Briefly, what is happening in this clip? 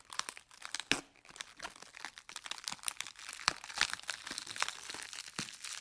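Lettuce leaves being peeled off the head: a dense run of crisp tearing and crackling.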